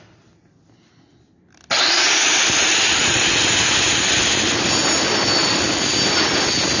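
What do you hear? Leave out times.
Electric power saw cutting through a wooden slat.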